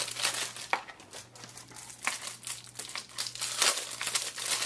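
Thin plastic packaging crinkling and crackling in irregular bursts as it is pulled open by hand to get false eyelashes out.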